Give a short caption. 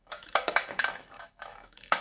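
Small plastic balls rolling and clattering across a stainless steel tray as it is tilted and jiggled, in a run of short rattling bursts with brief pauses between them.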